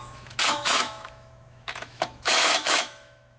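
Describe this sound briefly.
Hand ratchet clicking in several short spells with a metallic ring, as the nuts holding the recoil starter cover on a Honda GCV190 engine are tightened.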